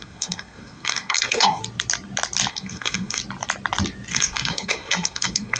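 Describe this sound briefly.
Tissue paper and packaging rustling and crinkling in short, irregular crackles as a boxed set of doll accessories is unwrapped by hand.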